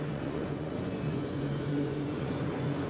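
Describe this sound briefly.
Freight cars (autoracks and a covered hopper) rolling past close by.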